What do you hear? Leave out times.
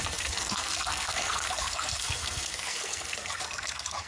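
Garden-hose spray nozzle showering water onto tumbled stones in a stainless steel colander, the water pattering on the stones and mesh and running down into a bucket below, rinsing off the medium grit from the tumbler.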